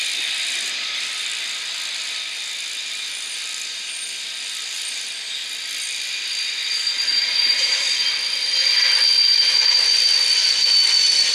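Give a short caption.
Learjet business jet's twin turbofan engines at full power on the takeoff roll and lift-off.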